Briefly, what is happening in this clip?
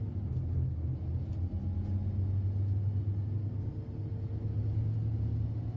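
Scania K230UB city bus's five-cylinder diesel engine running under way, a steady low rumble whose pitch rises and falls again and again as the bus accelerates and changes gear.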